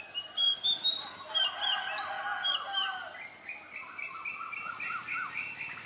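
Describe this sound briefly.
Oriental magpie-robin singing.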